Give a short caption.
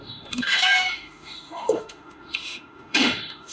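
Kitchen knife slicing and dicing watermelon rind on a cutting board: scattered, irregular taps and knocks of the blade hitting the board.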